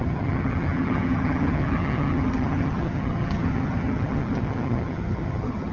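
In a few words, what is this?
road traffic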